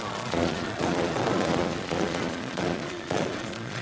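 Fireworks display: a rapid, unbroken run of bangs and crackling from bursting shells and launching comets, one on top of another.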